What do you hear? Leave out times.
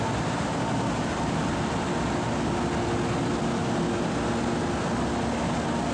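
Electric commuter trains in a large station.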